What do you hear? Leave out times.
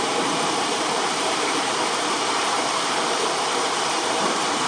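Steady rushing of flowing water.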